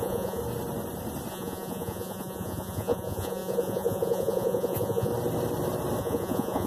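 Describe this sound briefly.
Brastemp BWL11 top-load washing machine spinning its basket in the spin cycle after the wash, a steady mechanical running with a whining tone that comes and goes several times.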